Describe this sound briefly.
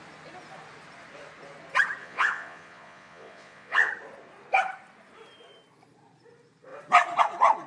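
Dogs barking in short, sharp barks, some single and some in quick runs.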